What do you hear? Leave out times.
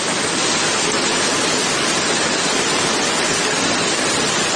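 Rain falling steadily: an even, unbroken hiss of water.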